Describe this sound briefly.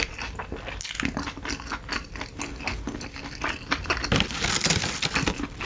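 Close-miked eating sounds: chewing mouthfuls of rice and side dishes, with a spoon and chopsticks clicking against a plastic lunch-box tray. There are louder rustling bursts a few times.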